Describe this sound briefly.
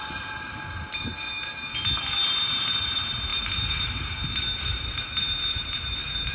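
Experimental sound-art performance: many overlapping high, sustained tones like chimes or struck metal, shifting and layered over a low, irregular rumble.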